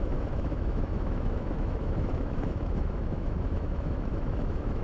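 Harley-Davidson Street Glide's V-twin engine running steadily at cruising speed, mixed with wind rushing over the microphone and tyre noise.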